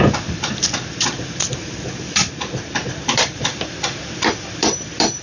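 Claw hammer striking the wooden planking of a boat hull: irregular sharp knocks, about a second apart at first and coming quicker near the end.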